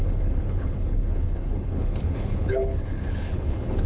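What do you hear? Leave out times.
Daihatsu Move Custom kei car driving slowly: a steady low in-cabin rumble of engine and road noise.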